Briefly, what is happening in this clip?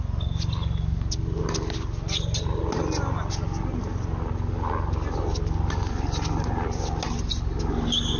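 Tennis rally on a hard court.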